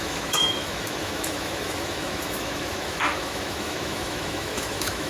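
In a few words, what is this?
spice shaker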